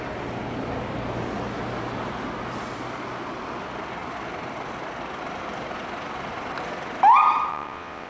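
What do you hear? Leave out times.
Scania fire engine's diesel engine running as it pulls out.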